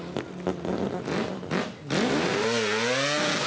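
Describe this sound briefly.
Mazda RX-7 FD3S's naturally aspirated, peripheral-ported 26B four-rotor engine screaming at high revs while drifting, with the revs swinging up and down.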